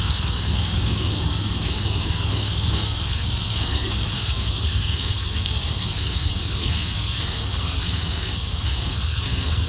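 Aerosol spray paint can hissing in short, repeated bursts.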